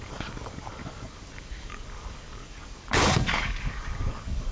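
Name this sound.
rifle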